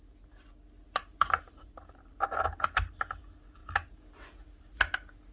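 Small metal parts of a rotary hammer's gearbox being handled and set down on a workbench: irregular light clicks and knocks, a quick run of them about halfway through, some leaving a short metallic ring.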